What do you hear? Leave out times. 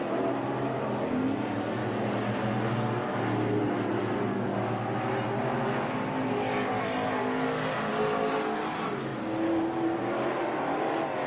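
Several WISSOTA Midwest Modified dirt-track race cars' V8 engines running hard together, a steady loud blend of engines rising and falling in pitch as the cars go around the oval.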